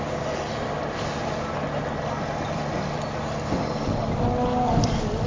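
Steady background noise with a low hum and faint distant voices; no distinct sound from the mule or the seeder stands out.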